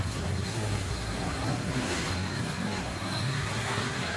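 Steady low rumble of street traffic, with a thin high-pitched whine running through it.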